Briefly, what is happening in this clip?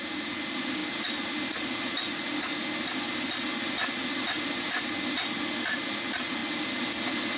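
Hand hammer striking a piece of salvaged steel on an anvil to straighten it, with light knocks at an irregular pace over a steady rushing noise.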